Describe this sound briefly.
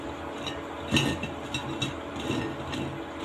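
Fried potato wedges and a wire skimmer clattering onto a ceramic plate.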